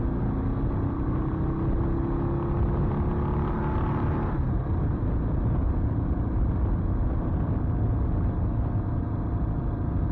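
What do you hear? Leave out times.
1993 Suzuki DR650's single-cylinder four-stroke engine accelerating through the gears.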